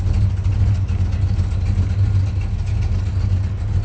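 1973 Dodge Dart's 383 big-block V8 with a mild cam, idling steadily with a low rumble.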